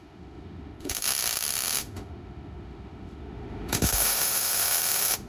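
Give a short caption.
MIG welder laying four short welds on steel framing, each a steady hiss that starts and stops sharply.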